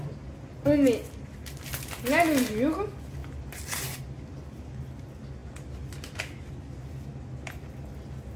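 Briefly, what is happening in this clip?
A low steady hum, with a woman's voice speaking briefly a few times.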